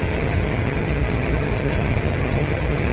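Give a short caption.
Steady noisy ambient rumble with a fluctuating low end.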